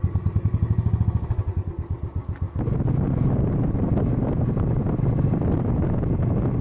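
Royal Enfield single-cylinder motorcycle engine thumping with an even pulse. About two and a half seconds in it switches abruptly to the steady rush of wind and engine noise from a motorcycle riding along the road.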